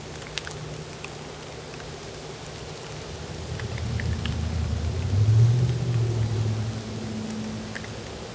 Soundscapes > Nature
Recording in light rain, accompanied by a mosquito that found my microphone to be interesting. Tascam DR-60 Rode NTR3